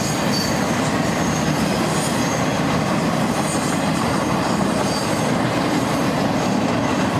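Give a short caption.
Union Pacific maintenance-of-way freight train's cars rolling past on the rails: a loud, steady rumble of steel wheels on track, with faint high-pitched wheel squeals coming and going.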